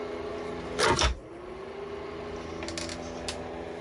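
A single sharp knock about a second in as a hand handles the plastic guard of a Caframo Bora 12-volt fan, followed by a few faint clicks, over a faint steady hum.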